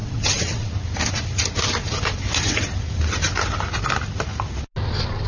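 Paper lid of an instant cup ramen being handled and torn, crinkling in a quick run of sharp crackles that stops at a cut about four and a half seconds in.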